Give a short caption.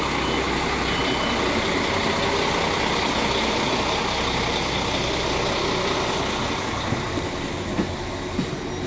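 Alstom Coradia LINT 54 diesel railcar standing at the platform with its engine running, a steady hum and rush.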